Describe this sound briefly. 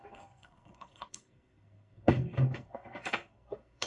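Small clicks and clatter of kitchenware being handled: a spoon tapping a glass and a plastic packet.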